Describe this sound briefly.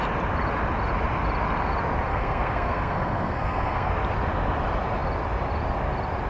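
Steady drone of highway traffic.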